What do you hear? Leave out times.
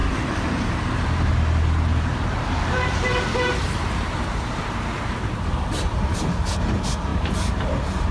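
Road traffic with heavy vehicles passing.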